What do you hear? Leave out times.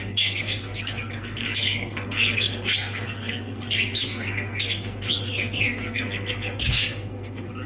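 Budgerigars chattering: a quick, continuous run of short squawks and chirps in the cage, over a steady low hum.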